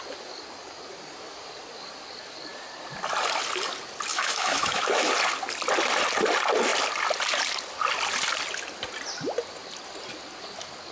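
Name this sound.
water splashing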